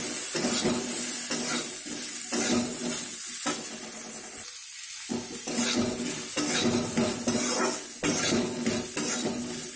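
Jujubes frying in mustard oil in a steel kadai, sizzling steadily over a low flame. They are stirred with repeated scrapes and clinks against the metal pan.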